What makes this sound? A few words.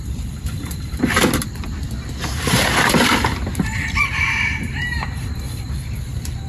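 mortar and pestle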